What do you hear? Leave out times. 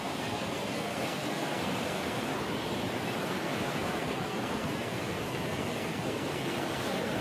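Turbulent floodwater rushing out through the gates of a river barrage: a steady, unbroken rush of churning water.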